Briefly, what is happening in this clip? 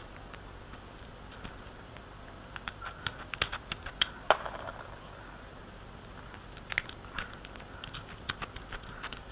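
Paper being handled.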